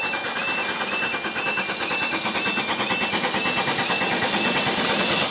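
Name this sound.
steam train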